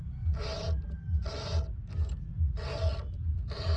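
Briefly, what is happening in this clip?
A round file rasping across the cutters of a Stihl chainsaw chain to sharpen it.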